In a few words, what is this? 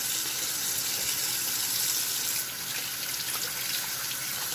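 faucet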